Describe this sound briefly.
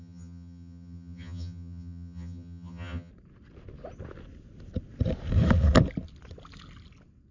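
A hooked fish thrashing and splashing in shallow water at the bank as it is brought in on light line.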